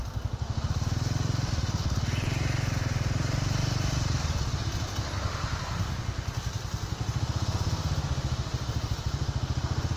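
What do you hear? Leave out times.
Small motorcycle engine running at low speed, a steady rumble whose pitch rises and falls a little.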